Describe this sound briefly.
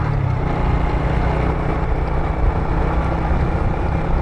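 Motorcycle engine accelerating.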